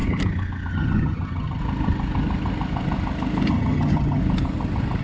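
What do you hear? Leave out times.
Dodge Dart rally car's engine being driven hard, its revs rising and falling with gear changes.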